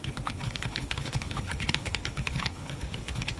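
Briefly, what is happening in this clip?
Typing on an AULA F87 Pro mechanical keyboard fitted with Outemu Silent Peach V2 switches: a steady, continuous run of faint keystroke clicks, kept quiet by the silent switches.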